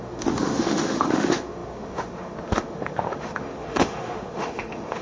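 A person drinking the cold broth of squid mulhoe straight from a glass bowl: one longer slurp about half a second in, then scattered small mouth clicks and gulps.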